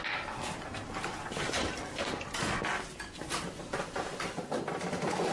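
A green pastel crayon rubbing on paper in short, irregular strokes as an area of a drawing is coloured in.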